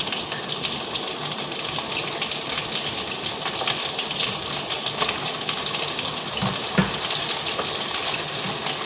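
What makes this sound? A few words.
frying food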